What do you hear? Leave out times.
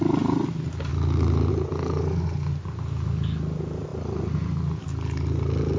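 Ginger kitten purring.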